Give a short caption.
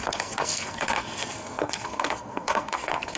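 Hockey stick blade and puck clacking on a shooting pad.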